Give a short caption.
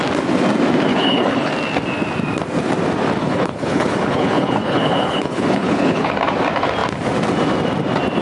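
Aerial fireworks shells bursting in rapid, continuous succession: a dense stream of bangs over a steady rumble, with a few short whistles among them.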